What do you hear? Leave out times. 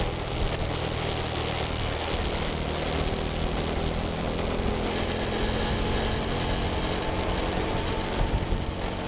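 Motorcycle engine running steadily at cruising speed, its note drifting a little up and down, over a constant rush of wind and road noise.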